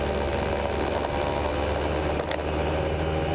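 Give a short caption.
Honda MB100's single-cylinder two-stroke engine running under way, heard from on the bike, its pitch rising and falling repeatedly as the rider speeds up, shifts and eases off.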